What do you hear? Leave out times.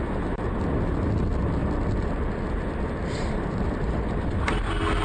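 Steady engine and road noise inside a moving car, picked up by a dashcam.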